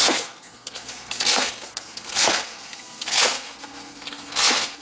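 Large kitchen knife chopping crosswise through a crisp head of leafy greens onto a plastic cutting board: six crunchy cuts, about one a second, each ending on the board.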